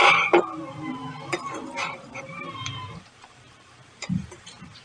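A metal ladle clattering and scraping against a metal mixing bowl and muffin pan as batter is scooped into the cups. A loud clatter right at the start, then scattered light clicks and a soft knock.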